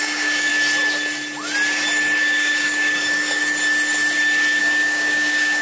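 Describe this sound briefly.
Small cordless handheld vacuum running with a steady high-pitched whine as its nozzle works over a leather bag's suede lining.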